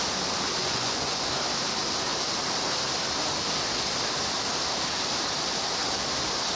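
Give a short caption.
A steady, even rushing noise that does not change, strongest in the high hiss range.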